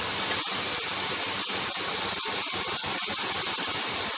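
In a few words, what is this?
table saw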